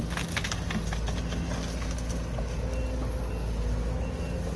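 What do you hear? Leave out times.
A heavy machine's diesel engine runs steadily while wood cracks and splinters.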